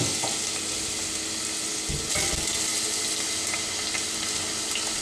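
Sliced onions frying in hot coconut oil in a stainless steel saucepan, a steady sizzle just after they go into the pan. It grows briefly louder a little over two seconds in.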